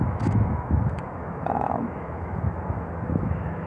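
Low, steady outdoor background rumble with a few faint knocks.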